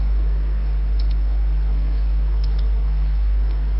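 Computer mouse clicking: two quick double clicks and a couple of single clicks, faint, over a steady low electrical hum.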